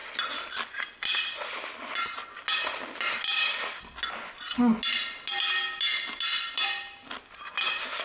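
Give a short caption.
Metal spoon scraping and clinking against a large ceramic plate in many quick strokes, scooping up the last bits of food, with slurping from the spoon.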